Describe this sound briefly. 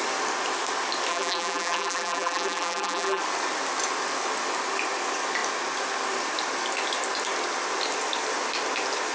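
Breaded chicken nuggets frying in shallow vegetable oil: a steady sizzle peppered with many small crackles and pops.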